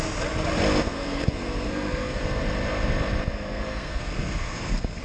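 Single-cylinder engine of a KTM Duke motorcycle running at road speed, under heavy wind rumble on the camera microphone. About a second in the engine's pitch shifts, then holds steady.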